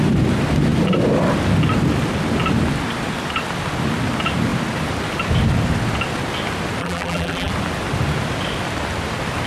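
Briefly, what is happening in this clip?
Heavy tropical rain pouring steadily, with rolls of thunder.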